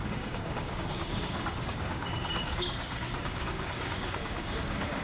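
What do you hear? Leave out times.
Busy roadside street noise.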